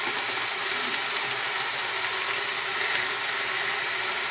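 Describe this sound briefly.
Meat, bacon and cassava chunks sizzling in an aluminium pressure cooker on the stove: a steady, even hiss.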